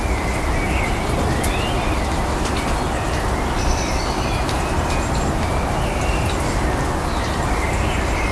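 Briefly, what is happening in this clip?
Wild birds chirping in many short, scattered calls over a steady rushing background noise.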